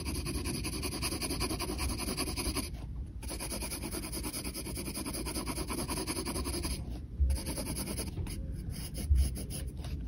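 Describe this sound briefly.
Graphite pencil shading on sketchbook paper.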